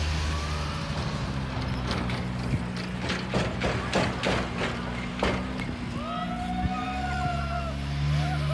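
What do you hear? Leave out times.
Snowmobile engine running steadily while towing a loaded banana boat across snow.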